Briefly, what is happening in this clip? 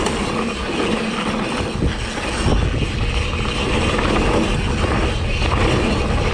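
Wind rushing over the microphone and tyres rolling over a dirt trail as a mountain bike rides downhill, with the bike rattling and knocking over bumps throughout.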